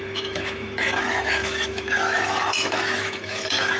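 Metal ladle stirring milk and cooked sago in an aluminium pot, scraping and clinking against the pot, with a couple of sharper clinks in the second half.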